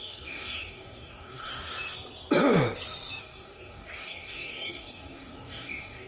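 A man coughs once, short and harsh and falling in pitch, about two and a half seconds in, with birds chirping in the background.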